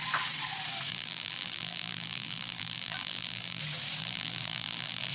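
Battered chicken pieces deep-frying in hot oil in a pan: a steady sizzle over a low hum, with a sharp tick about one and a half seconds in.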